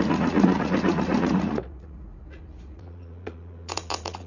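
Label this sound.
salad spinner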